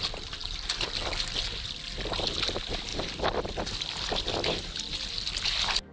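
Water splashing and trickling, with two sharp clicks, one about half a second in and one near the end, followed by a brief dropout.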